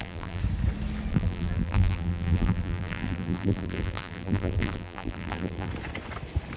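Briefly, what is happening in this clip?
Open-air football pitch sound: low wind rumble on the microphone, with distant voices of players and coaches calling out across the field.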